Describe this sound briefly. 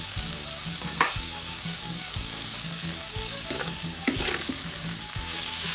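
Glass noodles, fried tempeh and potato being stir-fried in a wok: sizzling with a metal spatula scraping and knocking against the pan.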